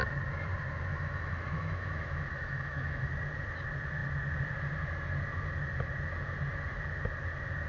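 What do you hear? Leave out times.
Steady wind rush and rumble on a handheld action camera's microphone during a tandem paraglider flight, with a couple of short clicks from handling the camera pole.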